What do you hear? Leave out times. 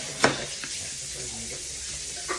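Kitchen clatter.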